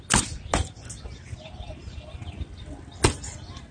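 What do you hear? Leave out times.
Bare hands digging into wet mud, about twenty irregular sharp wet smacks and slaps with quiet gaps between them.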